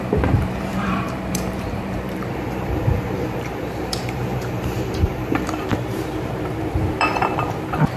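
Fingers picking kernels off a boiled corn cob: scattered small clicks and soft squishing handling sounds, the loudest a sharp click near the end, over a steady low hum.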